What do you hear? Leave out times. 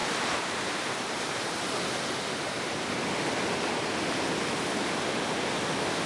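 Ocean surf on a beach, a steady rushing wash with only slight swells in level.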